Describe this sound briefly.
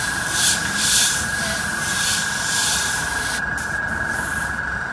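Airbrush hissing in short, repeated sprays as the trigger is worked for fine detail.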